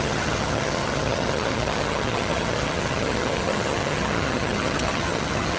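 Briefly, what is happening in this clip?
Passenger ferry's engine hum and the rush of its bow wave, growing steadily louder as the boat approaches.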